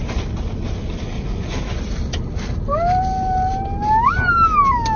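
A young child's high-pitched, drawn-out vocal sound, starting about two and a half seconds in: the pitch climbs slowly, jumps up to a peak, then slides down. A low steady hum runs underneath.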